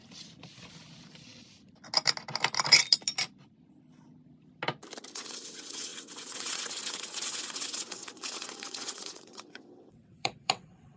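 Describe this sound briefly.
A plastic bag crinkling as small dried seeds are poured from it into a small glass jar.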